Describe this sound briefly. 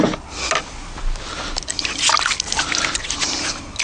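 Water sloshing and dripping as wet hands work over a small bucket, with a few sharp knocks and rustles.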